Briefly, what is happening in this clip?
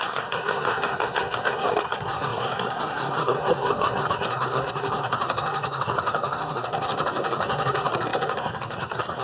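Scroll saw running and cutting through a thick wooden blank, its blade stroking up and down in a fast, steady rhythm.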